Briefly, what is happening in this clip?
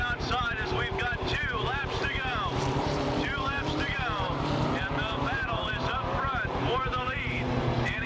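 Several mini stock race cars' small four-cylinder engines running hard together, their pitch rising and falling over and over as they rev and lift through the turns.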